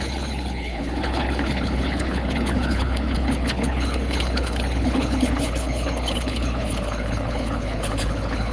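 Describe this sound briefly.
Heavy diesel earthmoving machine engine running steadily, with scattered short clanks and rattles over it.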